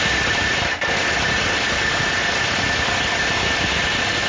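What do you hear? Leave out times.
A DCK KPB22C corded electric impact wrench hammering without a break on a bolt tightened to about 900 Nm, with a steady high whine over the hammering.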